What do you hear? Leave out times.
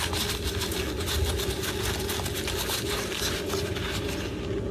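Paper towel rustling and crinkling as it is wrapped around and pressed onto a small circuit board to blot off isopropyl alcohol.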